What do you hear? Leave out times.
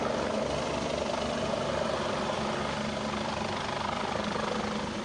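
Helicopter running close by as it descends and sets down: a steady, loud rotor chop with the turbine's whine over it.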